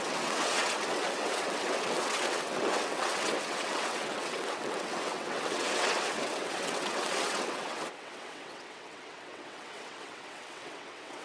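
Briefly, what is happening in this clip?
Hot spring water rushing over mineral deposits in a steady noisy flow.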